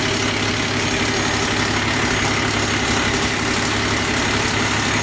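Tow truck's engine idling steadily, a low even hum that fades in at the very start.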